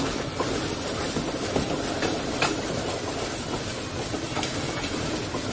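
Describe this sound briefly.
Passenger train running at speed, heard from aboard beside the coaches: a steady rumble of wheels on the rails with a few sharp clicks.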